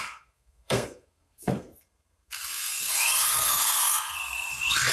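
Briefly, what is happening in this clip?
Cordless drill-driver driving screws into MDF cabinet panels in about ten short runs, the motor's pitch rising and falling as each screw goes in, with brief pauses between runs.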